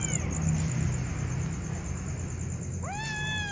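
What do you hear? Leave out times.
Hungry kittens meowing.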